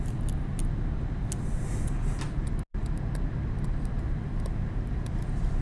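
Steady low hum of room noise with scattered light clicks and short scratches from a stylus writing on a tablet screen. The sound cuts out completely for a moment about three seconds in.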